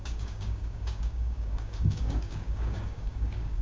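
A few scattered computer keyboard keystrokes over a steady low electrical hum, with a short low thump about halfway through.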